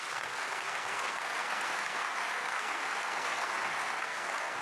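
Large seated audience applauding, a dense, steady clapping.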